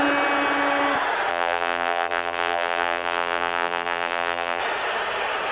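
A steady, loud rushing noise laid over an end title card, opening with a pitched tone that drops in pitch and holds for about a second before giving way to the plain noise.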